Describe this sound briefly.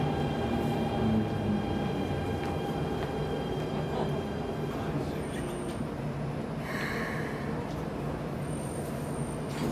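Keikyu 1000 series (set 1033) traction inverter and motors whining in several tones that glide steadily downward as the train slows under braking, settling into steady tones at low speed.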